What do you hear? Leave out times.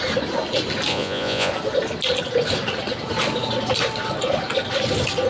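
Close-up wet chewing and lip-smacking of a mouthful of rice and fish, with many small irregular clicks of the mouth and tongue.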